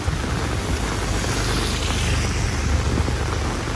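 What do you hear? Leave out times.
Rain falling steadily, a dense hiss on all sides.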